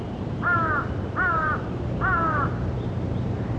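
A Taiwan blue magpie gives three short calls, each dipping in pitch at its end, spaced under a second apart and starting about half a second in.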